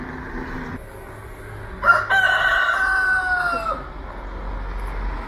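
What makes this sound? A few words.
rooster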